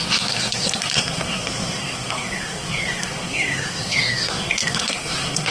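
Scattered sharp crackling pops of bacon and sausage frying in a cast iron pan on a wood stove, clustered early and again about four and a half seconds in. Between the clusters a bird gives four short falling whistled calls about half a second apart.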